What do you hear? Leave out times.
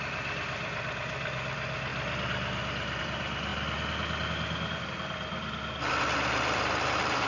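1996 Ford F350's 7.3 Powerstroke V8 turbodiesel working at low revs as the truck crawls over rock, with a high turbo whine that rises and falls with the throttle.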